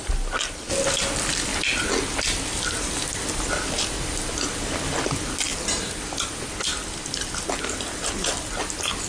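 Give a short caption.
Close-miked chewing and wet lip-smacking of a person eating biryani by hand.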